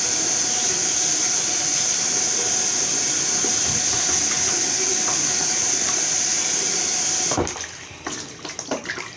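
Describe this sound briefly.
Bathroom sink tap running, the water splashing over hands and a plastic tub being washed in the stream.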